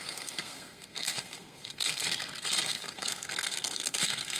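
Clear plastic bag crinkling and rustling in irregular bursts as new car-seat harness straps are pulled out of it.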